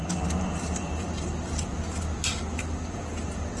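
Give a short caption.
Small metal spoon clicking and scraping against a miniature steel bowl while stirring milk into crumbs, faint and irregular.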